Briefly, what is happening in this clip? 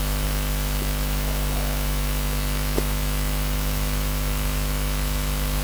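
Steady electrical mains hum with a hiss underneath, from the recording setup.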